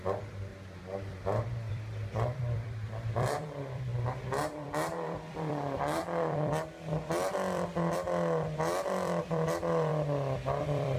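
Honda Civic EG's engine revved in repeated quick throttle blips through a Ganador full titanium exhaust, the pitch jumping up and falling back about once a second.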